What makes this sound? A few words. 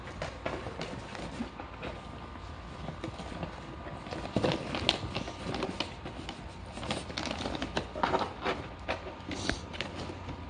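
cardboard box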